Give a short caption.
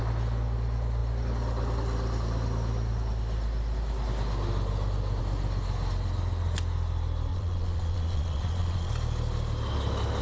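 Steady low motor hum while fuel is pumped into a motorcycle tank.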